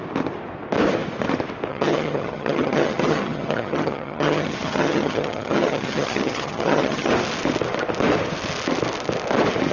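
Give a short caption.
A Red Wire Fireworks 'Double Gold' 25 mm cake firing its 36 shots of brocade mines and crowns in a rapid, unbroken string of cracks and thumps.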